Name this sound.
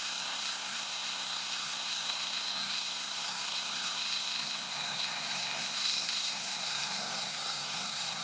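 belt grinder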